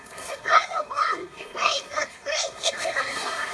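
Children's high-pitched voices calling out and shouting in quick, short bursts, excited but without clear words.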